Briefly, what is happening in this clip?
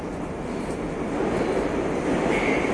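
Moscow Metro train rumbling through the station.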